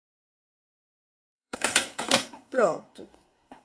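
Dead silence for almost two seconds, then a short run of sharp clicks and clatter from work being handled at a sewing table, with a brief falling vocal sound in the middle.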